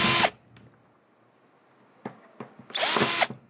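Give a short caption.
Power drill/driver backing out the screws that hold an old RV roof bathroom vent fan in place.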